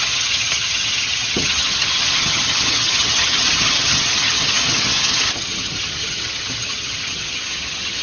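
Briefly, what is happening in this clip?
Sliced sausage, green peppers and onions sizzling in a frying pan as they are stirred with a wooden spatula, with a few sharp knocks of the spatula against the pan.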